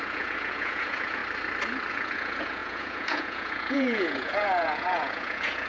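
Steady road-traffic noise from cars on the street beside a construction site, broken by a few sharp clicks, the loudest about halfway through. A person's short call comes near the end.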